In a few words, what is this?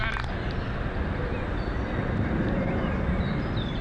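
clapping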